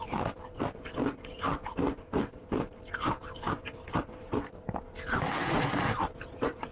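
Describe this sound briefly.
Crushed flavoured ice crunched and chewed in the mouth, close to clip-on microphones: a rapid, continuous run of crunches.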